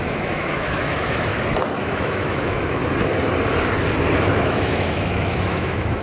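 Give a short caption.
Steady outdoor traffic noise.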